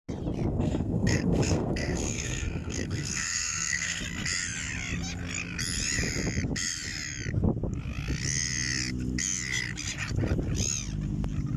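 A flock of gulls calling, with harsh, repeated squawks that overlap one another almost without a break.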